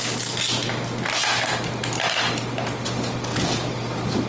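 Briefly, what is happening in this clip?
Kitchen handling noises.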